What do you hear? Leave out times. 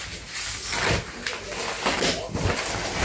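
Paper rustling and tearing as a card envelope is torn open and a greeting card is pulled out and handled: scattered crinkles with a few sharper snaps.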